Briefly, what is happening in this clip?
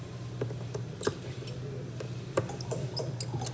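Small scattered clicks and taps of hand tools handled on a repair bench.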